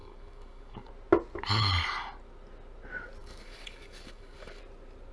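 A sharp click, then a loud breathy exhale: a woman blowing out hard against the burn of a spicy jalapeno, with a few faint breaths and sniffs after.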